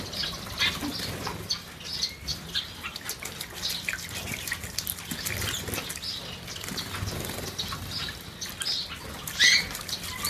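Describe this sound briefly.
Small cage birds bathing in a shallow dish of water: fluttering wings and splashing, with many short chirps.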